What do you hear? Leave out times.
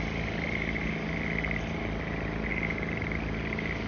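Frogs in flooded rice paddies calling in a chorus of short, rapidly repeated croaks, over a steady low hum.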